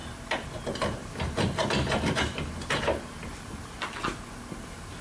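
Clanks, knocks and scrapes of a powder-coated steel spreader hitch mount being slid and worked into a 2-inch truck hitch receiver, metal on metal. A quick string of knocks for about three seconds, then a few scattered ones.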